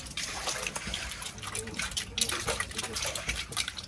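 Water splashing and gushing in uneven surges over a low steady rumble.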